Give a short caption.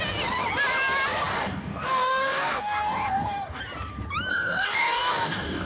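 Roller coaster riders screaming: a string of long, high-pitched screams from several voices, one after another and sometimes overlapping, over a steady rush of wind noise on the microphone.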